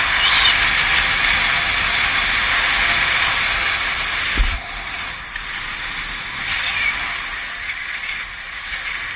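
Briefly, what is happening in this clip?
Skis hissing over snow with wind rushing over a helmet-mounted camera during a downhill run.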